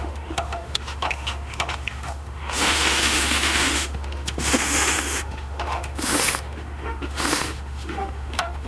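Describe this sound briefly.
People eating seafood ramen: noodles slurped and chewed.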